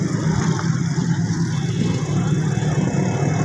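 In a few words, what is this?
vehicle horn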